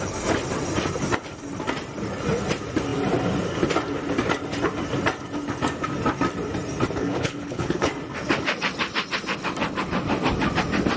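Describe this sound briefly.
Ivatt Class 2MT 2-6-2T steam tank locomotive 41241 working a train.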